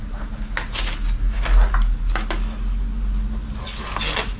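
Paper pages of a thin comic booklet being leafed through by hand: scattered soft rustles and light taps, with a longer sliding rustle near the end, over a low steady hum.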